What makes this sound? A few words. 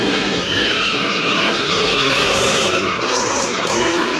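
car drifting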